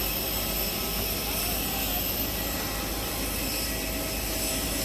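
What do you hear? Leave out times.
Steady vehicle noise: a continuous low rumble with an even hiss over it, unchanging throughout.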